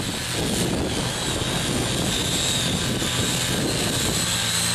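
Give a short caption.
Small gasoline engine of a foldable mini power tiller running steadily.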